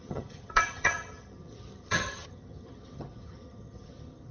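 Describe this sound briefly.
Pots, pans and a glass pot lid handled and set down on a glass-ceramic stovetop.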